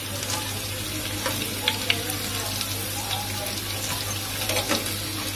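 Cornflake-coated chicken doughnuts deep-frying in hot oil in a pan, a steady sizzle with a few light clicks about one and a half and four and a half seconds in.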